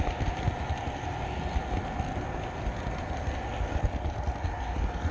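Model train running along layout track, heard from a camera riding on the train: a steady whine over a rattling rumble, with irregular clicks and knocks from the wheels on the rails.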